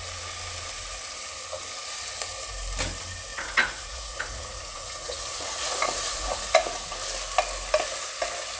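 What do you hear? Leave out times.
Diced potatoes and onions sizzling in hot oil in a pressure cooker, stirred with a wooden spatula that scrapes and knocks against the pot.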